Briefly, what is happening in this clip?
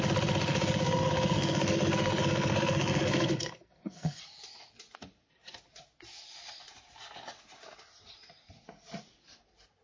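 Kehler Altenberg sewing machine stitching heavy cotton twill with thick thread and an industrial needle.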